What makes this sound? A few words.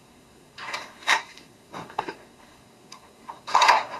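angle grinder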